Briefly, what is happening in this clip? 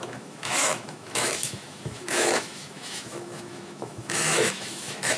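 Zip on a small zippered hard-shell lens case being pulled in several short rasps, with light rubbing and handling of the case between them.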